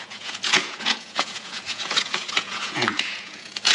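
Stiff, old gasket paper crackling as it is handled and torn off the roll, with a louder tearing rasp near the end.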